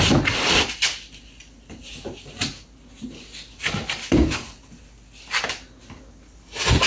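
A husky puppy rummaging in a cardboard box: scattered scrapes and rustles of cardboard, a dull thump about four and a half seconds in, and a louder scuffle near the end.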